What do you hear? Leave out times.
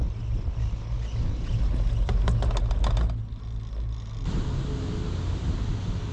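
Gondola cabin riding up the haul cable.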